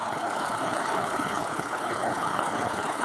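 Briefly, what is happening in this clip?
Preheating gas burner of an SKV thermit rail-welding set burning steadily inside the mould at the rail joint, a loud, even roar that runs on without a break.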